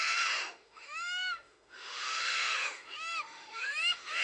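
A group of young children shouting together in high-pitched voices, loud calls repeated about once a second like a chant.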